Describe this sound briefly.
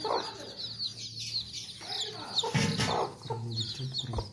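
A brood of chicks peeping continuously in a high, busy chorus.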